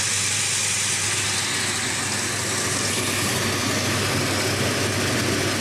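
Dried coffee bean hulling machine running steadily: a constant low motor hum under a dense, even rushing noise as the dried coffee cherries go through the huller.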